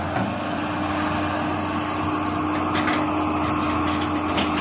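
John Deere 595D wheeled excavator's diesel engine running steadily, with a couple of faint clicks in the second half.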